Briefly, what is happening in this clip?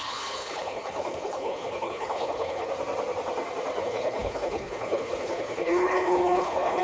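LGB garden-scale model steam trains running on the track, a steady rolling rumble.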